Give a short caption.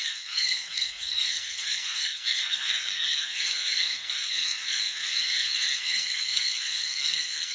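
A flock of sun and jenday conures screeching together in a continuous, dense, high-pitched din that never lets up.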